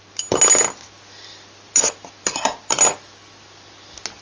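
Thin metal top cover plate of a microwave turntable synchronous motor clattering as it is handled and put down on a wooden bench. There is one loud rattling clatter about half a second in, three shorter metallic clanks around two to three seconds in, and a single sharp click near the end.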